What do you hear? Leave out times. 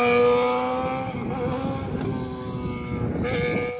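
Sportbike engine running at high revs as the bike passes on a wheelie, its note sagging slightly.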